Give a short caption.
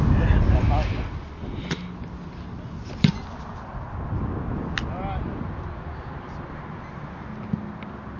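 A punter's foot striking an American football on a punt.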